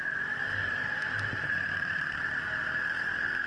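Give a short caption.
Off-road dirt bike engine running while riding, its pitch rising and falling with the throttle, over a steady high hiss.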